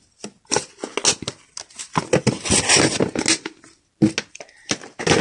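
Match Attax trading cards being handled and set down: a faint, irregular run of short rustles and light taps of card against card.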